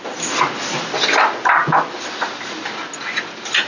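Paper sheets rubbing and sliding on a wooden tabletop while a pen is passed and set down: a run of short clicks and rustles in the first half, and another sharp click near the end.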